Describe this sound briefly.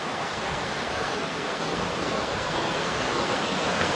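Steady rush of the Vartry River's fast water through a rocky gorge.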